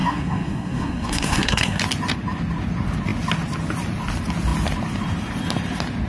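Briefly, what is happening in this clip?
Printed paper pages being handled.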